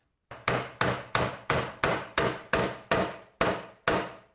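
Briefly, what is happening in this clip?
Soft-faced mallet knocking a glued, dowelled timber frame together. After a few light handling knocks come four blows, a short pause.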